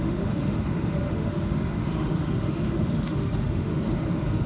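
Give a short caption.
Steady cabin roar inside a Boeing 737-800 on final approach: its CFM56 engines and the rush of air over the extended flaps, a deep even rumble with a steady hum above it.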